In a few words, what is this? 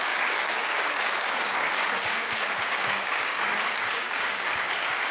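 applause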